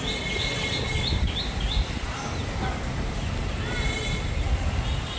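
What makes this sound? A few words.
bird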